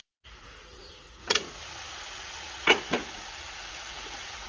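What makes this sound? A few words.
frying pan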